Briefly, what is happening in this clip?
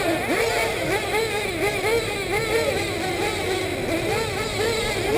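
Several 1/8-scale nitro RC buggies racing, their small glow-fuel engines revving up and down. Many overlapping whines rise and fall continuously as the cars accelerate and brake around the track.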